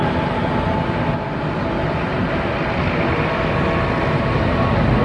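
Boeing 747-400F freighter's four jet engines running as it rolls along the runway: a steady rush of engine noise with faint whining tones, growing slightly louder near the end.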